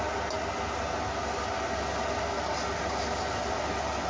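A metal spatula stirring crab curry in an aluminium wok, with a sharp clink of metal on metal about half a second in and fainter scrapes later, over a steady low rumbling noise.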